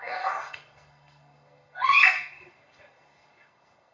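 Two short, high-pitched shrieks from young girls, about a second and a half apart, the second louder.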